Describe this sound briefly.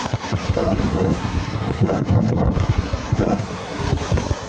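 Wind buffeting a phone's microphone in a moving car.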